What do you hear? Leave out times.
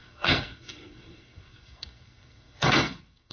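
Plastic push-pin retainer clips in the radiator support cover snapping as they are popped by hand.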